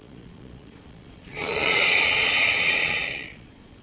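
A person breathing out audibly through the mouth in one long exhale, starting about one and a half seconds in and lasting about two seconds. The breath is paced to a yoga movement, shifting back from a low lunge.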